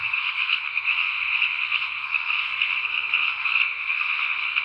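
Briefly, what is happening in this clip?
Dense, steady night chorus of frogs calling, many overlapping quick pulses with no break.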